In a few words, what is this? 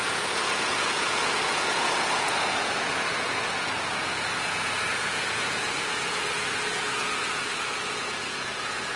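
car engine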